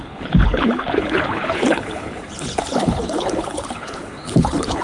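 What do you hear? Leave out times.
Knocks and bumps on a kayak.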